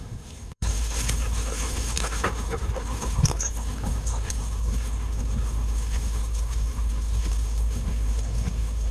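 Dogs panting while trotting close by, with scattered footfalls and a steady low rumble on the microphone. There is a brief break in the sound about half a second in.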